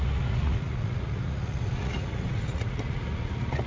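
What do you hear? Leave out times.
Steady low rumbling outdoor noise.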